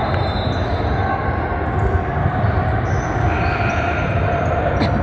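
Basketball bouncing on a gym floor over a steady din of voices in the hall, with a sharp knock about four and a half seconds in.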